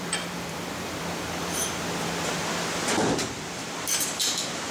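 A precision level being handled and set down on a lathe's cross slide and bed: a few light metal clicks, a dull knock about three seconds in, and quick clinks near the end. A steady workshop hiss and faint hum run underneath.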